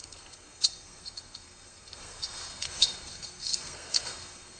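Small, scattered metal clicks and ticks as the float hinge pin is worked into a small-engine carburetor body by hand, a few at a time.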